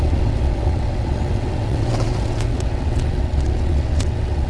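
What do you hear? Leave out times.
A steady low hum or rumble, unchanging throughout, with a few faint clicks scattered over it.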